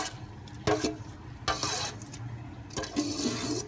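Steel spoon clinking and scraping against a steel bowl as grated carrots are pushed out into a pot of milk: a few sharp clinks, with a longer scrape of carrots sliding out a little after three seconds in.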